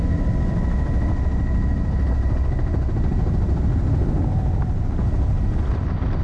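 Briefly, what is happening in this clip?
Helicopter in flight heard from the open, doors-off cabin: steady loud rotor and engine noise with a constant deep drone, a faint steady high whine, and wind rushing in through the open doorway.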